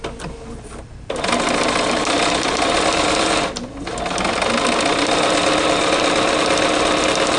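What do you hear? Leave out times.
Bernina sewing machine stitching straight quilting lines through a batting-backed fabric panel.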